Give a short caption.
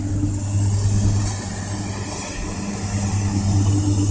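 Steady low motor hum that holds one pitch, over an even background hiss.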